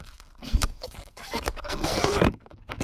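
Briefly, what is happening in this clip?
Close-up handling noise on a GoPro camera: rubbing and scraping against the camera, broken by many sharp clicks and knocks.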